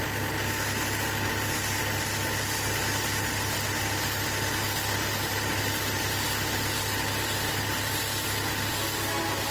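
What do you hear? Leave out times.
Massey Ferguson tractor engine running steadily at a constant speed, powering a pressure washer.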